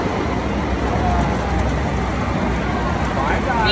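Steady, noisy din of a busy indoor amusement park, with faint voices in it. Near the end a pitched sound rises steeply.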